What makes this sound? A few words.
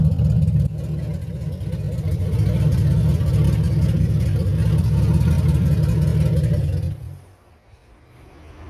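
car engine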